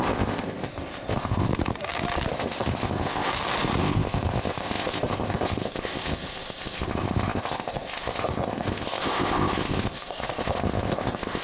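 Fireworks barrage firing in rapid succession: a dense, continuous run of bangs and crackling. From about half a second in, short falling whistles repeat through it.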